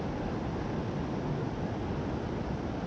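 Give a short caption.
Mountain creek rushing over rocks and fallen logs, a steady wash of running water.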